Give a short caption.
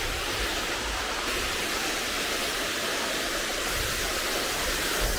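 Steady rush of water from a waterfall and the stream in the gorge below, with an uneven low wind rumble on the microphone.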